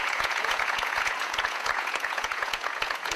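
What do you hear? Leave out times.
Audience applauding.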